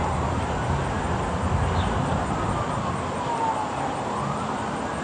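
A wailing siren, its single tone slowly rising and falling in pitch, over a low background rumble.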